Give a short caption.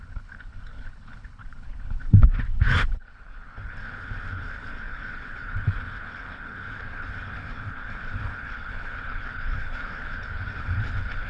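Kayak paddle strokes splashing and dripping on slow river water.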